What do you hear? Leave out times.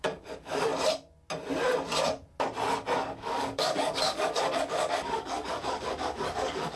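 A flat file rasping along the edge of a guitar neck, filing the metal fret ends flush with the fretboard edge and giving them a slight bevel.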